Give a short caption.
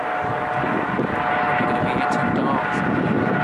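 Outdoor ambience with a steady engine drone and scattered voices.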